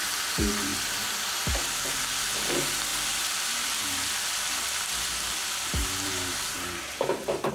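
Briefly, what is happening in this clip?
Raw pork pieces with garlic and green vegetables sizzling loudly in a frying pan on a gas burner, with a spoon stirring and scraping now and then. The meat is just starting to fry.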